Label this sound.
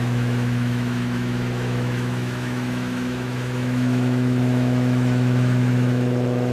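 hum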